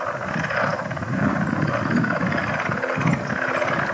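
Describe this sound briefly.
Dense chorus of many frogs calling at once, a continuous croaking din loud enough that from a distance it was taken for a flock of sandhill cranes or something mechanical.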